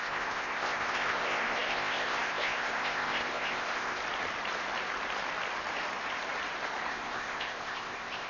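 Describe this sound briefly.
Concert hall audience applauding.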